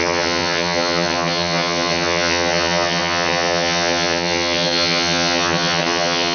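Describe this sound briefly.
Vacuum cleaner switching on.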